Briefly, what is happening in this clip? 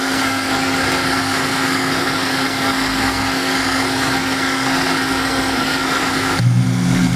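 Diesel engine of a tracked concrete-finishing machine running steadily.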